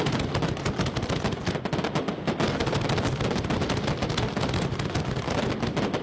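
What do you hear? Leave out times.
Daytime smoke fireworks going off in a dense, continuous rapid-fire crackle of bangs.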